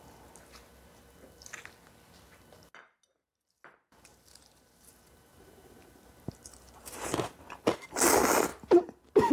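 Close-miked eating of cold naengmyeon noodles: after a quiet stretch and a brief dropout, a loud slurp of noodles about eight seconds in, followed by chewing and crunching.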